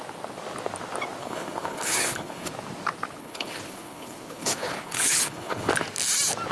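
Fly line pulled out from the reel and rod in short zipping pulls: one about two seconds in, then two more close together near the end, with light rustling and small clicks between them.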